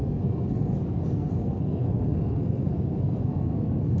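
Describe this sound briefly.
Jet airliner cabin noise in flight: a steady, loud rushing drone of engines and airflow heard inside the cabin, with a few faint ticks.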